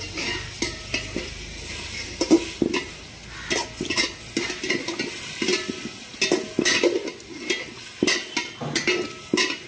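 A steel spatula scraping and knocking against an aluminium cooking pot as raw mutton is stirred in hot oil, over a frying sizzle. The strokes are irregular and come more often in the second half.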